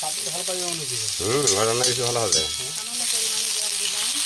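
Onion and spice paste frying in hot oil, a steady sizzle, with a spatula stirring and scraping the pan in a few sharp clicks around the middle. A man's voice sounds over it, loudest in the middle.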